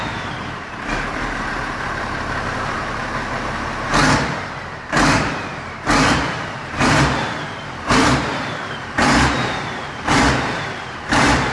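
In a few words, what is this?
tractor engine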